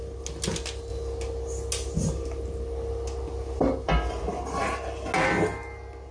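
Stainless steel tray being lifted and handled: a few faint clicks, then two metallic clanks about three and a half and five seconds in, the second louder with a brief ring.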